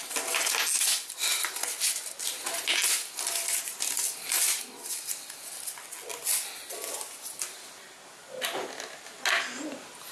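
A sheet of paper being torn by hand into small scraps: an irregular series of short rips, with a quieter pause near the middle.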